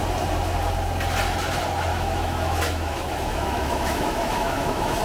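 Steady rumbling roar of a busy open-air hawker stall kitchen with a low hum that drops away about halfway through, and a few sharp clinks of crockery.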